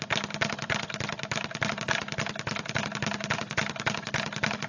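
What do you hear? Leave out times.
Boxing speed bag being punched in a fast, steady rhythm, the bag rattling rapidly against its rebound platform.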